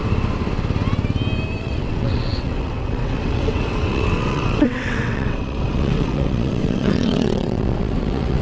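Motorcycle engine running steadily at road speed, heard from the rider's own bike, with other motorcycles and scooters close ahead. A few brief higher tones and a sharp click about halfway through rise over the rumble.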